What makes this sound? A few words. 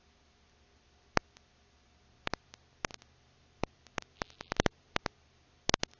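film crackle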